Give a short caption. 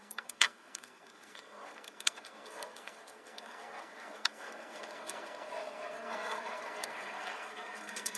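A few light wooden clicks and taps as finger-jointed box sides are pushed together.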